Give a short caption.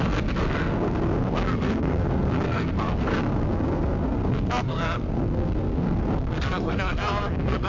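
Loud, near-constant wind buffeting on a helmet-mounted microphone at road speed. Beneath it runs the Yamaha WR450F dirt bike's single-cylinder four-stroke engine.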